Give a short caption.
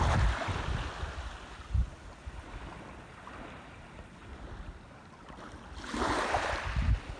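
Small waves washing onto a sandy beach.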